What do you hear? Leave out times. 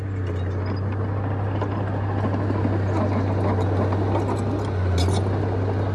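Small crawler bulldozer's diesel engine running steadily with a deep hum while it pushes rocky dirt, with scattered clicks and scraping from the tracks and stones.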